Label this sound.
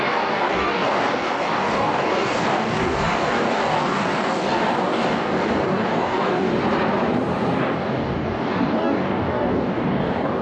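jet engine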